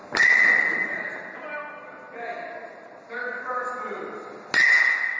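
Two crisp pings of a metal baseball bat hitting pitched balls, about four seconds apart, each ringing on for about a second after contact.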